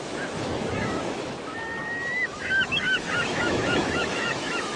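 Many birds chirping and chattering in short, rising and falling calls, with a steady rushing noise underneath.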